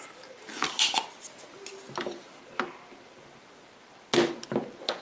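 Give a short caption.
Desoldering on a circuit board.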